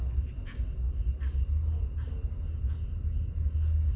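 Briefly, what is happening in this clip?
A steady low rumble, with a continuous high insect chorus and scattered faint clicks over it.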